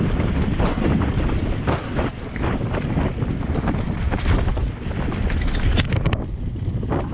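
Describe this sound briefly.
Mountain bike running fast down a dry dirt singletrack, heard from a camera mounted on the bike: loud wind buffeting the microphone and tyres rumbling over the ground, with constant rattling knocks from the bike over bumps.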